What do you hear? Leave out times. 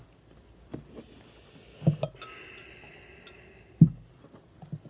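Knocks and clinks of altar vessels, chalice and ciborium, being handled and set down on the cloth-covered altar while they are purified after communion.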